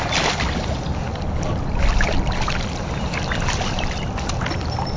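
Rushing river water with splashes as a hooked smallmouth bass thrashes at the surface beside a kayak.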